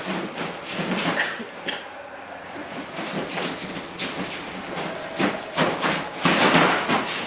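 Feet scuffing and shuffling and bodies scraping on a mat covered with plastic sheeting as two people grapple. Near the end there is a louder scraping rush lasting about a second as one is taken down onto the mat.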